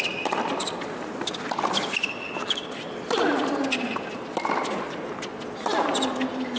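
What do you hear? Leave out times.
Tennis rally on a hard court.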